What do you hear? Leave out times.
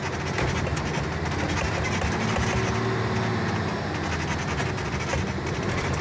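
Heavy truck running steadily down a gravel road, heard from inside the cab: a low engine drone with frequent rattles and knocks.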